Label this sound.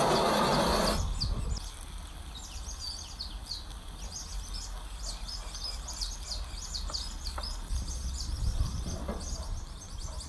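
frying pan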